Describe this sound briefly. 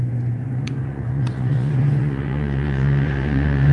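Domestic cat growling: a long, low, wavering growl that swells and fades, typical of a cat guarding its food from another cat.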